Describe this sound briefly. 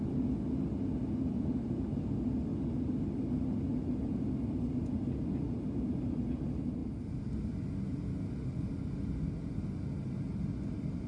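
Steady in-flight cabin noise of a Boeing 737-700: a rush of air with the drone of its CFM56 jet engines.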